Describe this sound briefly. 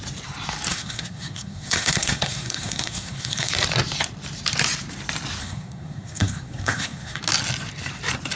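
Cardboard and paper packaging rustling, crinkling and tearing as a coiled braided cable is unwrapped from its paper sleeve.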